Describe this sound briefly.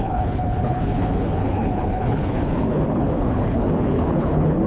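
Roller coaster train running on its track.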